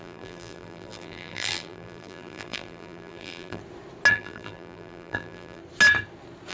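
Sharp metal clanks and knocks as a motorcycle rear wheel is maneuvered into the swingarm: three loud knocks, the last the loudest, the later two ringing briefly, with a few lighter clicks between.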